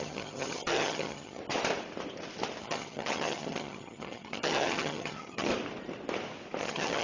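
Fireworks and firecrackers going off in a dense, continuous barrage of bangs and crackles, with louder clusters of blasts about half a second in and again about four and a half seconds in.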